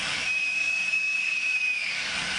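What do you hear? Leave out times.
Steam locomotive hissing loudly and steadily as steam blows from its cylinder drain cocks.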